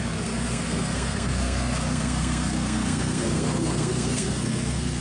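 Steady low hum of a motor vehicle's engine, growing a little louder through the middle.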